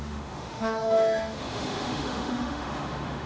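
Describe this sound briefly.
Heavy diesel dump trucks driving past with a low engine rumble, and horn blasts over it.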